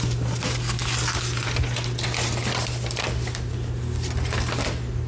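A sheet of paper being handled over a cardboard box, rustling and crinkling in quick irregular scratches that die away about four and a half seconds in. A low steady hum runs underneath.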